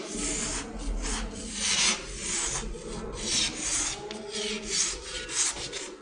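Chalk scraping on a blackboard in a run of short strokes, about two or three a second, as lines are drawn.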